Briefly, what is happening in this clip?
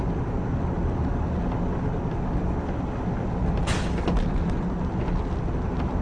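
Steady engine and road noise inside a moving vehicle, picked up by the dashcam.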